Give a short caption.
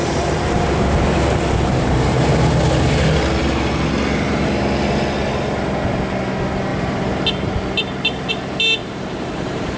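Diesel tractors driving past one after another, their engines rising and falling as each goes by.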